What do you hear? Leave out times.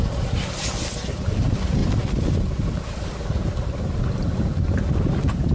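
Steady wind rumble on the microphone, with water splashing and brief knocks as a big fish is netted beside an aluminium boat and lifted aboard in a landing net.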